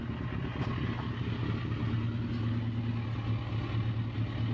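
Yamaha XJR400's air-cooled inline-four engine idling steadily at about 1,000 rpm, its carburettor fuel screws just adjusted.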